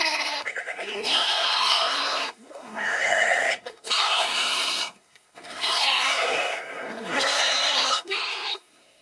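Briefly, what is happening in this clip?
A young sheep (hogget) bleating, a run of loud, wavering bleats in quick succession with short pauses between them.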